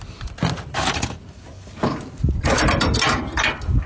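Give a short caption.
Metal clanks, clicks and scrapes as a snowblower attachment's frame, linkage and coil lift spring are handled and hooked up to a Gravely 424 tractor.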